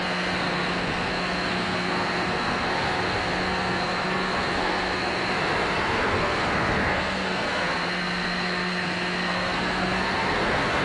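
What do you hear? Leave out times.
Electric motor and propeller of an AXN Clouds Fly Floater RC foam plane, heard from a camera on the plane's nose, whining under wind rush. The pitch rises and falls as the throttle and airspeed change.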